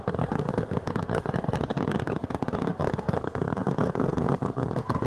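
A long string of firecrackers hung from a paper hot-air balloon going off in rapid, dense crackling with no break.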